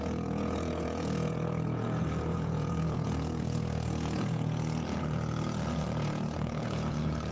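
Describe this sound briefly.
Engine of a motorized outrigger boat (bangka) running steadily at a constant pace, heard from on board.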